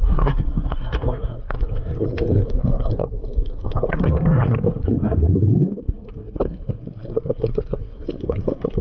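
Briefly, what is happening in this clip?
Water heard through an underwater camera housing.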